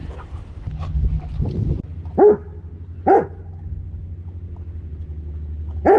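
A dog barking: four short barks, two about a second apart in the middle, then a quick pair near the end.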